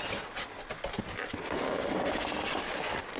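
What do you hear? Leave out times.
Cardboard carton flaps and polystyrene packing blocks being handled and pulled about while a sewing machine is unpacked: irregular scraping, rustling and sharp knocks throughout.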